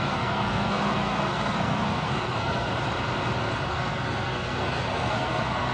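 Honda Super Cub's single-cylinder four-stroke engine running at a steady cruise, with road and wind noise from riding.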